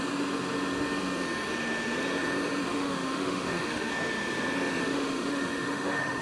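Hoover Deluxe Model 66 upright vacuum cleaner with a CWP brushroll running as it is pushed over carpet: a steady motor whine with a constant high tone and a lower hum whose pitch sags slightly now and then.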